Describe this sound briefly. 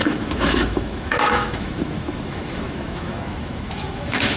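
Rustling and short scuffs of a sneaker and its laces being handled and turned over in the hands.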